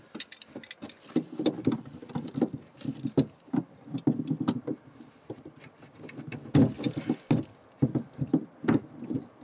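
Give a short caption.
Hands and a pair of pliers working at a stuck shower-drain fitting, making irregular knocks, clicks and rubbing. The fitting won't come loose, and the repairman suspects it was glued on.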